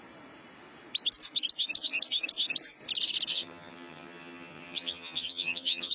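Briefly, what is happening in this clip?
A caged European goldfinch singing in excited bursts of rapid, high twittering notes.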